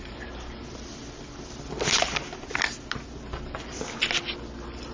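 Packaging and trading cards being handled: sharp clicks and crinkles, bunched about two to three seconds in, then a few lighter taps.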